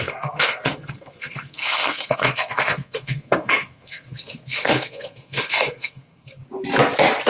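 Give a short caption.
Wrappers of Upper Deck hockey card packs being torn open and crinkled.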